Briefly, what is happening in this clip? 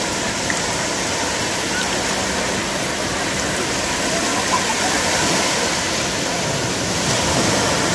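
Small waves breaking and washing up over a sandy beach in the shallows. A steady surf wash swells gently a few times.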